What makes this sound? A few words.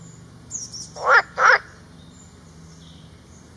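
animal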